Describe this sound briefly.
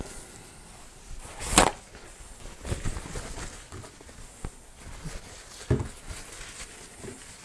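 Handling noises on a wooden desk.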